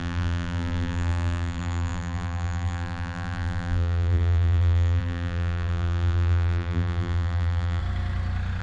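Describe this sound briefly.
Engine of a truck-mounted forklift running steadily while it carries a pallet load of wood pellets, with a strong low drone that changes level abruptly a few times.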